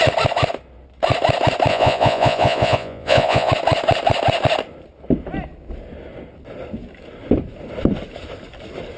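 Airsoft electric rifle firing on full auto in three bursts, a short one then two of about two seconds each, each a fast even rattle of shots. After that the firing stops and only a few scattered knocks are heard.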